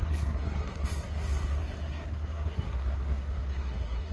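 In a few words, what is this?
fire truck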